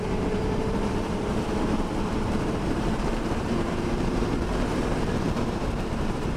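Kawasaki Z900 with an aftermarket performance exhaust, its inline-four engine running at a steady pitch at high speed under a heavy rush of wind on the microphone.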